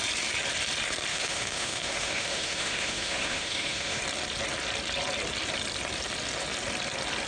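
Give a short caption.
Tomato paste sizzling in hot oil in a pan while a wooden spoon stirs and scrapes it, with a few light knocks of the spoon.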